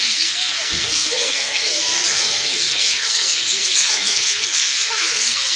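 A large flock of budgerigars chattering and warbling without a break: many small chirps overlapping one another.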